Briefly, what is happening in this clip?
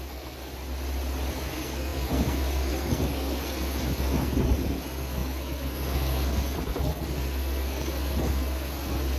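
Wind buffeting the microphone as a steady low rumble, over the rush of wind and choppy water around a boat.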